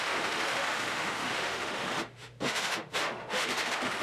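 Hand sanding the steel body panel of a Triumph GT6 with a sanding block, taking the paint down to bare metal. A steady rasp for about two seconds, then three separate back-and-forth strokes with short pauses between.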